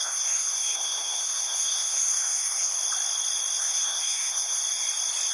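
Steady, high-pitched chorus of insects droning in the vegetation.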